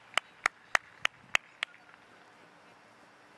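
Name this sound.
hand clapping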